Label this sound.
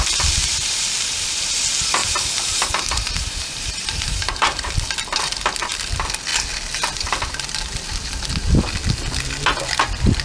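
frying pan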